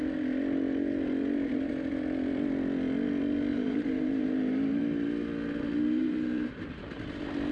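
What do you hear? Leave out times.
Vehicle engine under way, its note climbing slowly and dropping back at each gear change.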